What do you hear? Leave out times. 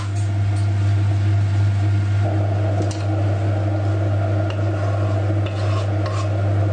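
Pots, pans and cutlery clinking and clattering during cooking.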